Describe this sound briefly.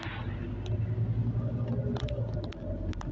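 Scania OmniCity city bus heard from inside the passenger cabin: a steady low engine drone under many sharp clicks and rattles from the body and fittings.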